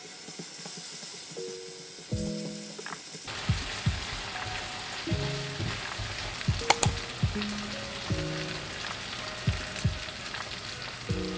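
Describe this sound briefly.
Food sizzling as it fries in oil in a pan while being stirred, with a few sharp clinks of a utensil against the pan.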